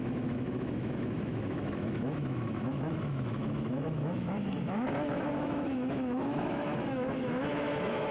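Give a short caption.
Midget race car engine revving while the car stands still, its pitch climbing and dropping in repeated blips of the throttle.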